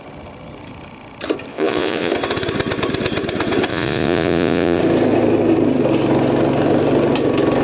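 Small gas engine of a homemade motor scooter starting about a second in, with a brief sputter before it catches, then running steadily as the scooter rides off on its newly installed torque converter.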